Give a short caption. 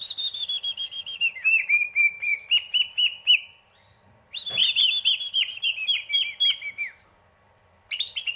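Caged male green leafbird (cucak ijo) singing.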